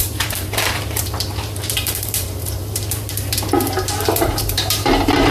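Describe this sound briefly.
Cumin and mustard seeds sizzling in hot oil in an aluminium pot, with many small scattered crackles.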